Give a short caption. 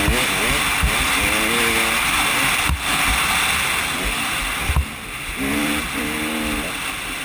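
Motocross bike engine revving hard as the rider accelerates, pitch rising and dropping with each gear change, with wind rushing over the helmet-mounted microphone.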